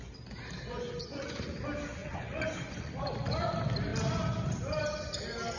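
Basketball bouncing on a hardwood gym floor during play, with players and spectators calling out, louder in the second half.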